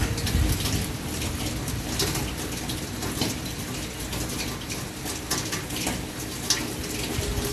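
Rain falling, with many separate drops dripping and ticking close by.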